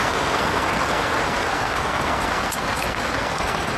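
Steady rain falling on a polycotton canvas tent, heard from inside. One sharp click stands out a little after the middle.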